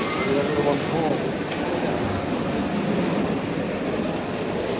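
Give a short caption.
Indistinct voices and general hubbub over a steady hiss.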